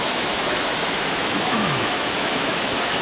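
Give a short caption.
A steady, even rushing noise with no rhythm or pitch, like falling water or moving air.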